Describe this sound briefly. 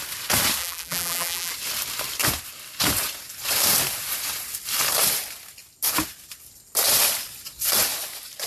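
Machete slashing through brush and undergrowth.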